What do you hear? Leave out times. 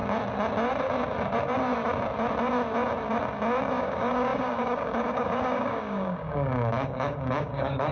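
Nissan Silvia S15's SR20 four-cylinder engine revved and held at high rpm through a loud aftermarket exhaust, for a sound-level reading taken at the muffler.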